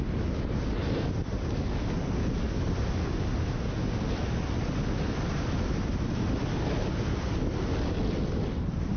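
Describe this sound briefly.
Steady wind rushing over a GoPro's microphone as a snowboard slides fast down a groomed run, with the hiss of the board on the snow mixed in.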